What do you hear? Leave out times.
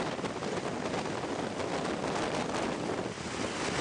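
Steady wind rushing over the microphone of a moving car, mixed with road noise.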